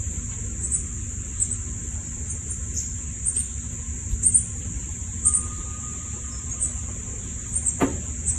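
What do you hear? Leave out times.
A steady, high-pitched trilling chorus of insects.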